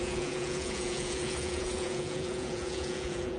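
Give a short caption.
Water hose spraying up into the fins of a refrigeration rack's air-cooled condenser coil and splashing back down, over a steady machinery hum. The coil is being rinsed of fine dust and is so deteriorated that chemical cleaner can't be used.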